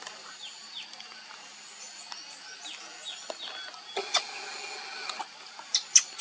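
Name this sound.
monkey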